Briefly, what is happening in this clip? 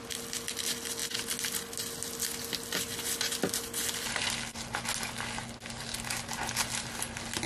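Plastic packing wrap crinkling and crackling in irregular bursts as it is cut with scissors and pulled off a wrapped item.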